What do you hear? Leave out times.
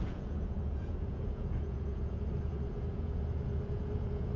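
Karosa B 741 articulated city bus's compressed-natural-gas engine idling steadily while the bus stands still.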